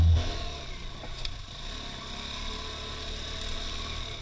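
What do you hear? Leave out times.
Two-wheel-drive off-road motorcycle's engine running under way, its speed rising and falling in long swells.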